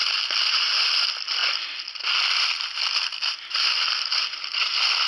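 Footsteps crunching through deep dry fallen leaves, a crunch with each step at about one a second.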